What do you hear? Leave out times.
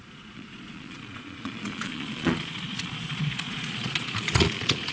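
H0-scale model BR 64 steam locomotive running along the track: a steady hissing whir of motor and wheels, with irregular sharp clicks as the wheels pass rail joints and points.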